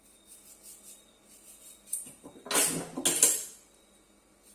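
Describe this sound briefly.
Kitchen knife peeling the skin off a cucumber: faint light scrapes.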